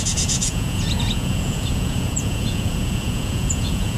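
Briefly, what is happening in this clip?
Small songbirds give short high chirps and call notes in scattered bursts, over a steady low outdoor rumble.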